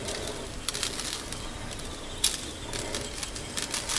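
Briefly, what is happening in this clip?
Pink salt sprinkled by hand from a small dish onto a raw leg of lamb: scattered, irregular small ticks of grains landing.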